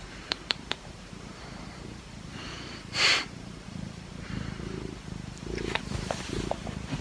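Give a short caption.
A domestic cat purring faintly close to the microphone.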